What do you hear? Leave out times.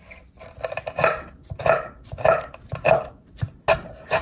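Kitchen knife chopping vegetables on a wooden cutting board.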